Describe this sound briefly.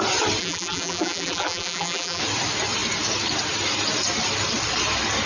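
Chopped onions and green chillies sizzling in hot oil in a nonstick frying pan.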